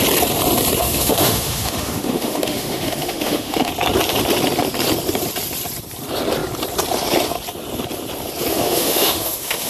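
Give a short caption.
Snowboard carving down a packed-snow slope: the board's base and edges scrape and hiss over firm snow, swelling and fading with each turn.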